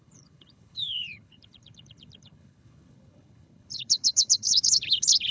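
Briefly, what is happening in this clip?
Yellow-fronted canary (Mozambique canary) singing: bursts of rapid high trills and quick sweeping notes, in several phrases with pauses between them.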